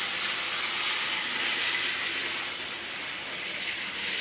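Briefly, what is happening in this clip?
Battery-powered Plarail toy train (Resort 21 model) running on plastic track: the steady whirr and rattle of its small motor, gears and wheels.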